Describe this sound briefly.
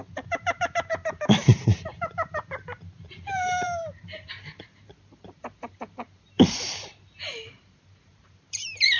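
Senegal parrot making a run of whining, falling whistled calls, mixed with breathy sighs and trains of rapid clicks: the attention-seeking noises it makes when it wants something it can't have.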